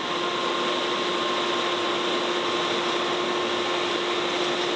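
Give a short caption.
John Deere tractor engine running steadily under load while pulling a Double L 951 potato windrower, with the windrower's digging and separating chains clattering and rattling as they lift and shake the potato rows.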